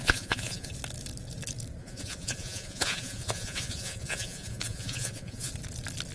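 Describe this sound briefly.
Hands crushing water-soaked red gritty dirt bricks in a bucket of muddy paste: wet crumbling and crunching with many small sharp crackles.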